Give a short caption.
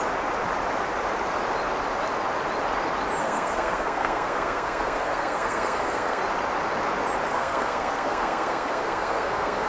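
Steady rush of the Azusa River's clear mountain water flowing over a stony bed.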